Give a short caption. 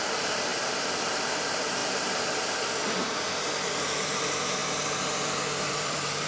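CNC nesting router running: a steady whine and rushing noise, with high-pitched tones that slowly slide up and down now and then.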